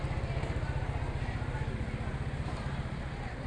Zhōngzhèng Rd, Ruifang District, New Taipei City - Vegetable market